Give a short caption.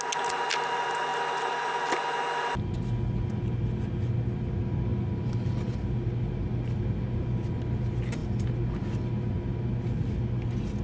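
Benchtop drill press motor running.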